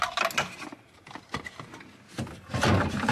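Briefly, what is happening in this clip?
Plastic and metal clicks, knocks and rattles as a GM truck's radio and climate control head are worked loose from the dash.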